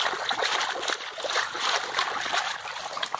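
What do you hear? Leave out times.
Water running and trickling steadily, like a small stream.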